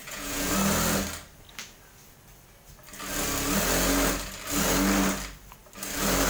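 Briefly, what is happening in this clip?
Industrial lockstitch sewing machine stitching a seam through blouse fabric in a series of short runs, stopping and starting again several times with brief pauses between.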